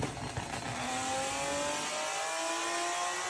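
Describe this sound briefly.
Car exhaust popping and banging as it spits flames, the backfires of unburnt fuel igniting in the exhaust.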